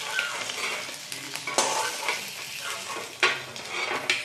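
Peeled boiled duck eggs sizzling in hot mustard oil in a kadai as a metal slotted spatula scrapes the pan and lifts them out, with a few sharp knocks of the spatula on the pan.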